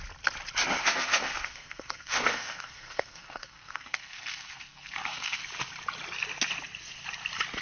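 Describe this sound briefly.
Shallow floodwater sloshing and splashing as a person wades through flooded grass in rubber boots and reaches down into the water for a fish trap.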